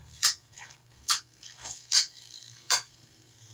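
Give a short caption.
Beyblade Burst spinning tops launched into a plastic stadium.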